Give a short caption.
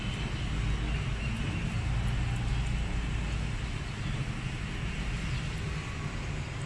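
A steady low rumble with faint outdoor background noise.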